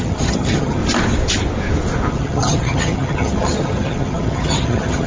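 A pug sniffing about at ground level, with a few short, sharp noises scattered through, the loudest about a second in, over a steady low background hum.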